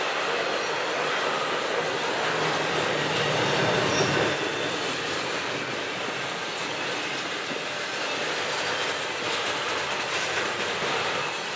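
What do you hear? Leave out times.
Double-stack intermodal well cars of a long freight train rolling past at speed: a steady rumble and rattle of steel wheels on rail.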